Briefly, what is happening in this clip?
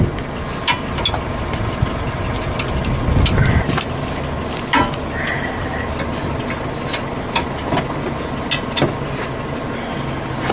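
Hand tools on the front brake's caliper bracket bolts: scattered metal clicks and knocks as the bolts are broken loose with a breaker bar.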